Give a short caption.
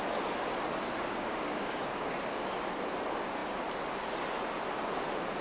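Steady rush of flowing river water.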